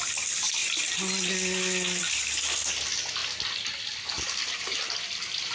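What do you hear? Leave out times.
Water splashing and sloshing in a large aluminium basin as a toddler slaps and swishes his hands in it.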